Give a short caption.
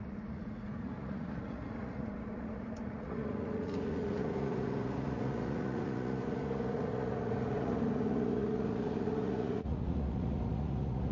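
Caterpillar C15 diesel of a Peterbilt 389 semi truck running on the road.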